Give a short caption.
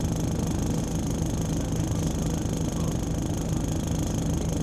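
Scania K340 coach's diesel engine idling, a steady low hum with a constant high whine above it, heard from inside the passenger cabin.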